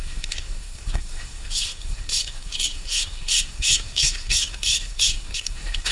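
A 3/8-inch drive ratchet with a 9/16 socket clicking in quick, even back-swings, about four or five a second starting about one and a half seconds in, as it spins out the bolts on top of a pump head.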